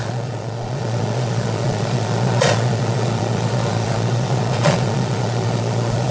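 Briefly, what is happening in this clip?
Cookware knocks over a steady low hum.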